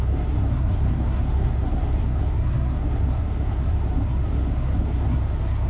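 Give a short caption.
Diesel engine of a Kenworth T800 running at idle, heard from inside the cab as a steady low rumble.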